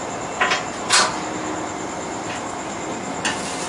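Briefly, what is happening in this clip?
Metal spatula tapping and scraping on a flat-top griddle.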